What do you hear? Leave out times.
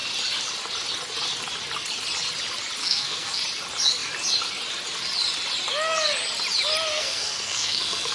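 Nature soundscape of many small birds chirping and twittering over steady trickling water.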